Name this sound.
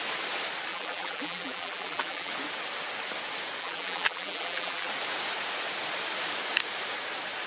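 hiss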